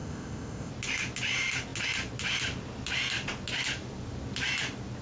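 Beachwaver rotating curling iron's motorized barrel turning in short stops and starts as its button is pressed, winding a section of hair onto the barrel: about a dozen brief whirring clicks, mostly in pairs, starting about a second in.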